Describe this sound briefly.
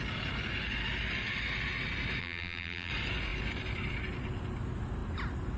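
Brushless electric motor and geartrain of a 3D-printed Tarmo4 RC car whining, faint at a distance.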